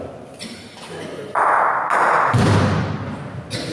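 Bocce balls striking on an indoor court: two loud, sharp knocks about half a second apart, some one and a half seconds in, each ringing briefly, then a lighter knock near the end.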